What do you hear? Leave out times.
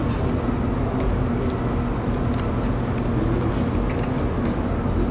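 Steady hum and hiss of shop machinery, with a few light clicks of metal tongs setting pieces of fried dough down on a stainless steel tray.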